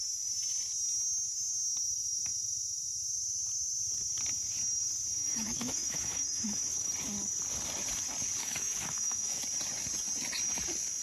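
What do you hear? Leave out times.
Forest insects keeping up a steady, high-pitched drone.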